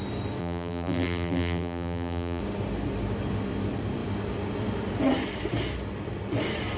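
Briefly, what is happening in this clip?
Industrial sewing machine running with a steady motor hum, broken by several short, louder bursts of noise as the cloth is stitched and handled.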